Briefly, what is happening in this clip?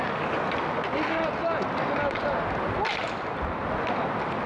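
Inline roller-hockey skate wheels rolling on a hard outdoor rink surface, with sharp clacks of sticks striking the puck and each other scattered through.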